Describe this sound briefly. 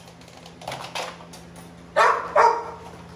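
Dog barking in bursts of three to six barks.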